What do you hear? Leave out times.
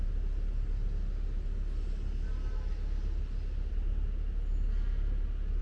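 Busy city-street ambience: a steady low rumble of road traffic with faint scattered voices.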